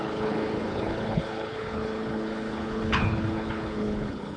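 Steady low engine drone made of several held tones, with a small click about one and a half seconds in and a single short, sharp bird call falling in pitch about three seconds in.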